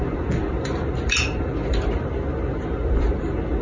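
A single sharp metallic click about a second in, from a Zippo lighter fitted with a butane torch insert snapping shut. It stands over faint room tone.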